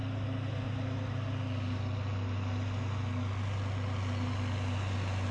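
John Deere tractor engine running at a steady speed with a constant low hum, working under load while chopping hay.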